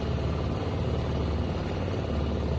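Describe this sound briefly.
Small wooden boat's engine running steadily while under way, a fast even throb, with a steady hiss over it.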